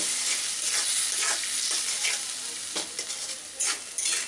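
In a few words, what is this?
frying and stirring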